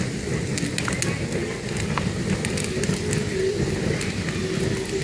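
Wood campfire crackling faintly, with scattered sharp pops. A faint steady hum comes in near the end.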